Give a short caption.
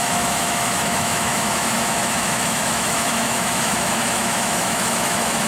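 Sakpattana KM-AMT corn combine harvester running steadily while harvesting, its engine and machinery making a loud, even noise with a steady whine on top.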